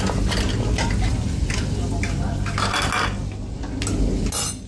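Metal spoon clicking and scraping against a wire grill rack and oyster shells as a cooked oyster is lifted out, over the faint sizzle of oysters on an electric grill. The loudest scrape comes about three seconds in.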